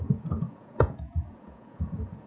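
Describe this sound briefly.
Computer keyboard typing: irregular soft key taps.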